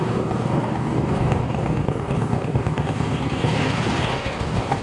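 Motorcycle engine running steadily while being ridden, with a fast, even engine beat.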